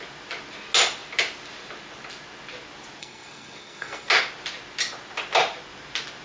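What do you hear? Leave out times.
Sparse, irregular metal clicks and clinks from hand tools on a Bridgeport J-head milling machine: a socket ratchet on a swivel extension working on the head's bolts, and the head's top housing being handled.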